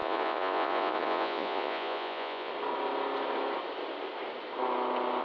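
Rally car's engine running hard, heard from inside the cabin, over a steady rush of gravel and tyre noise. The engine note holds steady for about a second at a time, three times, dropping away briefly in between.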